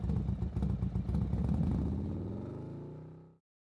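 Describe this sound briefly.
Honda XRE300's single-cylinder engine idling with a steady, rapid low pulse, amid street traffic.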